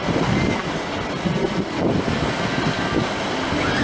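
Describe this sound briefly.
Hyundai i20 car moving slowly, its engine and tyres running steadily, heard from the car with wind noise on the microphone.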